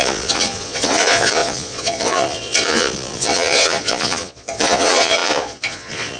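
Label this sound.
spoon stirring pot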